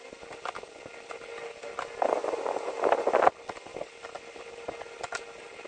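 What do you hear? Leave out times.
Light clicks and taps from hand work on small plastic and metal parts.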